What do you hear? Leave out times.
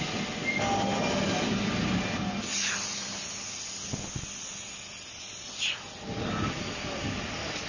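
Woodworking production-line machinery and powered roller conveyors running, a steady mechanical rumble with a low hum.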